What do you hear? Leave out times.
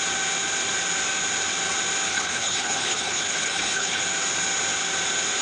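Tormach Slant Pro CNC lathe running under flood coolant while drilling a 304 stainless steel part: a steady machine whine made of several fixed tones over a constant rush of spraying coolant.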